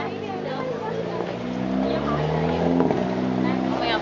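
A car driving slowly past, its engine hum stepping up in pitch as it pulls away, with faint voices of passers-by.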